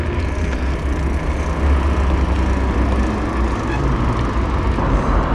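Steady low rumble of wind on a chest-mounted action camera's microphone while cycling, with bicycle tyre noise and road traffic in the background.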